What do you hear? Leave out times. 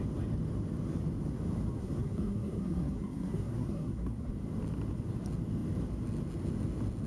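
Steady low roar of a Southwest Airlines Boeing 737's jet engines and rushing airflow, heard inside the cabin over the wing during the landing approach with the flaps extended.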